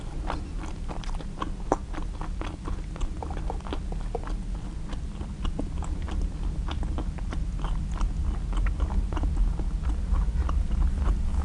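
Close-miked chewing and biting of a turkey sausage, egg and cheese bagel sandwich: many small irregular clicks and crunches from the mouth, over a steady low hum.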